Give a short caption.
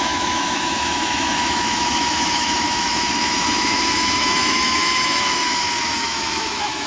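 KJ66 model gas-turbine jet engine running on a test stand: a steady loud rushing roar with a high whine. The pitch creeps up a little.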